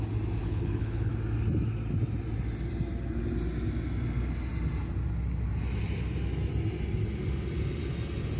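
A steady low rumble with insects chirping over it at night: short, high, evenly spaced chirps at about three a second, coming in bouts that stop and start.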